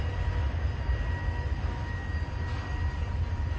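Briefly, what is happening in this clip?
Double-stack intermodal container train rolling slowly past as it comes to a stop: a steady low rumble of wheels on rail.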